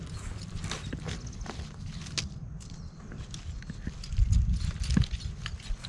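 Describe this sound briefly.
Coconut palm frond being split lengthwise with a knife: irregular sharp cracks and snaps as the midrib splits.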